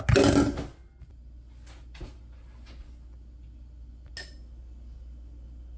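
A glass spice jar with a metal cap being handled: a loud rattling scrape lasting about half a second near the start, then a few light clicks and a small tap with a brief metallic ring.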